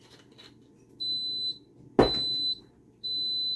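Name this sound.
pressure cooker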